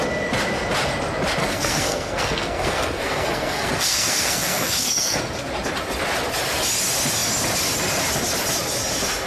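Freight train wagons rolling past close by, wheels clattering over the rails. A high wheel squeal sets in about three and a half seconds in.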